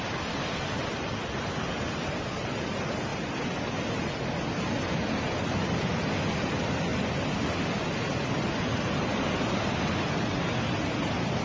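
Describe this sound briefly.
Floodwater rushing in a fast, turbulent torrent.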